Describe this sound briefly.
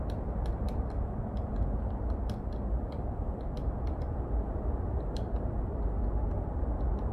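Woodpecker pecking at a tree trunk.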